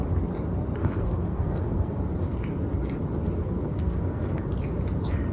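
A small dog chewing and licking soft cake off a plate: faint, irregular little clicks and smacks.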